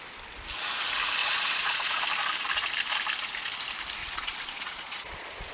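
Steady rain hissing, setting in abruptly about half a second in and dropping back shortly before the end.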